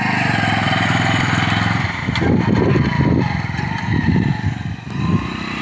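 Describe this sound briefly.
Hero Honda Splendor's single-cylinder four-stroke engine running as the motorcycle is ridden past on its test run after a clutch plate repair.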